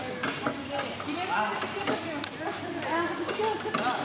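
Onlookers' voices talking and calling out in a busy, echoing indoor hall, with a few faint knocks.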